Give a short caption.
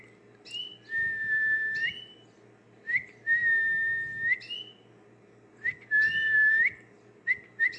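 Male cockatiel whistling a repeated tune: a quick run of short rising notes.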